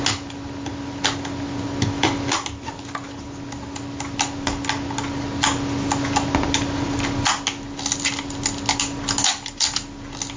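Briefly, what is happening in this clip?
Small clicks and taps from a Kodak Retina IIC camera being handled and adjusted by hand.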